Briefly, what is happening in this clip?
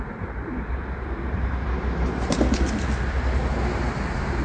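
Steady outdoor background noise with a low rumble, and a bird calling.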